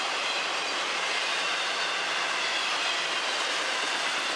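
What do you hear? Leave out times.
Florida East Coast Railway freight cars rolling steadily past close by: a continuous rumble and rattle of wheels on rail, with a faint wavering squeal from the wheels.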